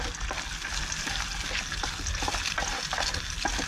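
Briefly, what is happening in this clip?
An egg frying in oil in a small frying pan over a wood-burning box stove, sizzling steadily, with scattered clicks and scrapes as a spatula works in the pan.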